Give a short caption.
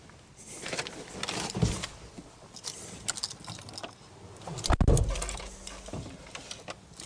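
Keys jangling and scattered clicks and knocks.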